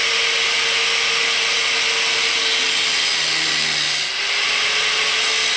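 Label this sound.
angle grinder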